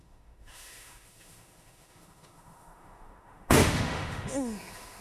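A homemade firecracker, a small plastic 5-hour Energy bottle packed with 4FG black powder and a cannon fuse and capped tight, bursts with one loud bang about three-quarters of the way in, followed by a rumbling echo that fades over a second or so.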